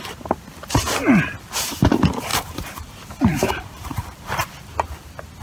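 A person getting down from kneeling to lying prone with a rifle: scattered knocks and rustles of the rifle and gear against a mat, the loudest knock about two seconds in, with two short grunting breaths.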